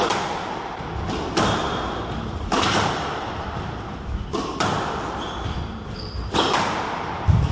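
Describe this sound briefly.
Squash rally.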